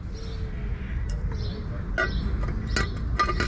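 A few sharp metal clinks, three in quick succession with the last the loudest, as tools and the oil-filter cover are worked back onto a truck's gearbox.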